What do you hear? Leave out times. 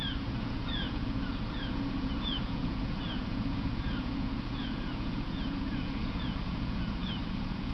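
Outdoor ambience with no train passing.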